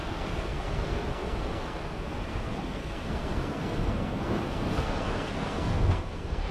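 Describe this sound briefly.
Caribbean surf breaking against limestone cliffs and surging into a narrow rocky inlet.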